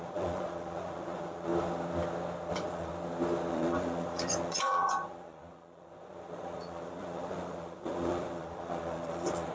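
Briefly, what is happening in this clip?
A steady mechanical hum made of several level tones runs throughout, the sound of a machine running in the shop.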